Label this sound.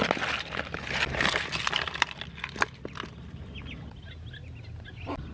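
crab shells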